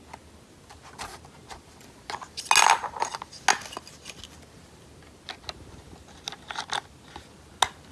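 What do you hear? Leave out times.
Handling noise from reassembling a first-generation Apple Magic Keyboard: scattered light clicks and scrapes as its small parts are fitted back into the body.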